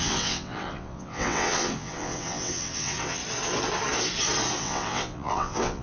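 A person sucking and slurping meat off a hot pork back bone from gamjatang: a long hissing slurp lasting a few seconds, starting about a second in.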